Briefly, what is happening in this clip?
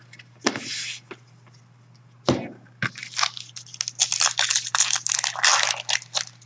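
Plastic foil wrapper of a hockey card pack crinkling and tearing as it is opened.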